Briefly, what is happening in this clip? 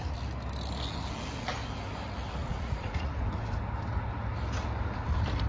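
Bike and skateboard wheels rolling on concrete, a steady low rumble.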